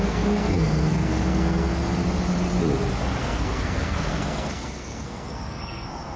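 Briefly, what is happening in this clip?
Road traffic moving off at a city junction: a motor vehicle engine accelerates.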